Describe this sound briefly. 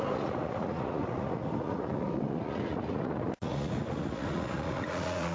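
Ford Mustang Shelby GT350's 5.2-litre flat-plane-crank V8 driven hard on a track.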